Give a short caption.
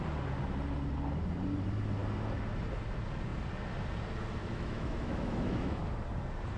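Car driving along a dirt road: a steady rumble of tyres on the unsealed surface, with the engine note rising and falling as the revs change.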